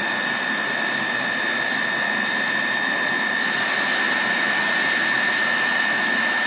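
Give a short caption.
Bombardier TRAXX E494 electric locomotive running, its electrical equipment and cooling fans giving a steady high whine made of several fixed tones over an even hiss.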